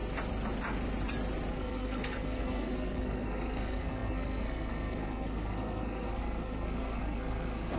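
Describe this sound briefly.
Diesel engine of a crane truck running steadily while its hydraulic boom works, with a low hum throughout.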